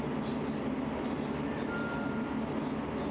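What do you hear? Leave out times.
JR 313 series electric train running along the line, heard from inside the front car: a steady running noise under a constant hum.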